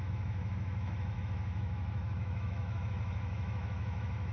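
A pickup truck engine idling steadily with an even low rumble.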